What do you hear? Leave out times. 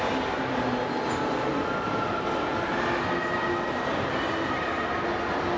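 Steady din of a large, busy exhibition hall, with faint tones drifting through it.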